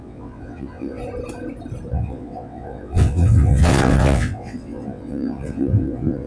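Delivery truck cab interior while driving: low road-and-engine rumble with a faint steady hum, broken about three seconds in by a loud rattling noise lasting about a second and a half.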